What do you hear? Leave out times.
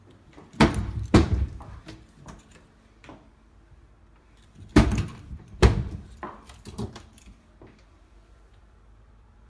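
Kitchen cabinet doors opened and banged shut.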